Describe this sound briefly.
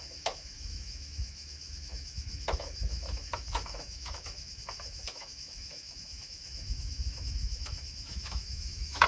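Scattered clicks, taps and rubbing of a hand tool and metal parts being worked at a car's front end while a condenser is being removed, over a steady high-pitched buzz of insects.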